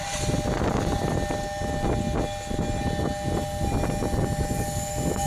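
A passenger train's wheels clattering in an uneven run of clacks over the rail joints as the coaches pass, over a level-crossing warning siren holding two steady tones.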